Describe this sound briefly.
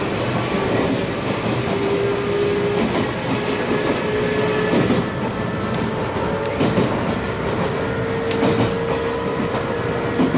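Running noise of a JR 719 series electric multiple unit heard from inside the car, with a motor whine climbing slowly in pitch as the train gathers speed.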